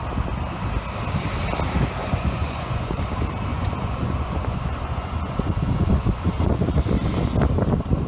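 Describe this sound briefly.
Wind buffeting the microphone of a camera carried in a moving vehicle, over the vehicle's engine and road noise.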